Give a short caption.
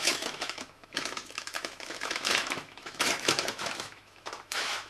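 Plastic pouch of basmati rice crinkling as it is picked up and handled, in irregular rustles.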